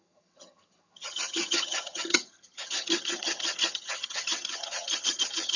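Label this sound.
scraping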